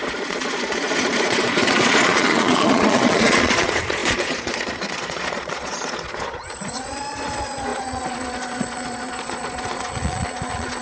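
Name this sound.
ducted fan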